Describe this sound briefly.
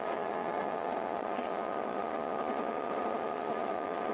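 EWS Class 67 diesel-electric locomotive, its two-stroke V12 engine running under power at close range.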